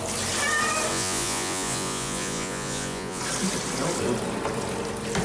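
Water from a handheld shower head spraying steadily onto a cat in a plastic tub. The cat gives one short meow about half a second in, and there is a sharp knock near the end.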